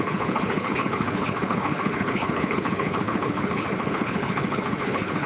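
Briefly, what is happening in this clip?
Vintage tractor engine working under load as the tractor drags a weighted sled of a bucket and a log across dirt.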